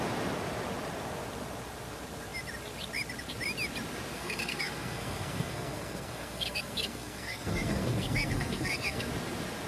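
Steady close rustling noise of a black house cat's body pressed against the camera's microphone, swelling about seven and a half seconds in. Over it come two short bursts of high, quick bird-like chirps, about two and a half and six and a half seconds in.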